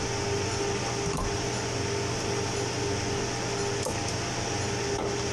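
Four short, sharp clicks of a thin metal pick against the syringe pump's plastic battery compartment as the stuck battery pack is pried out, three of them in the last two seconds, over a steady background hum.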